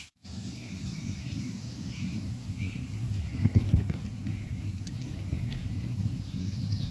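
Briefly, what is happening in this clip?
Garden ambience: faint bird chirps over a low rumble.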